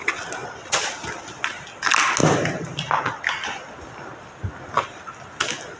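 Footsteps crunching over grit and scattered debris on a concrete floor: a string of irregular crunches and clicks, loudest about two seconds in.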